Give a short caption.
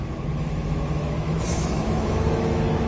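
Rear-loader garbage truck's diesel engine running steadily.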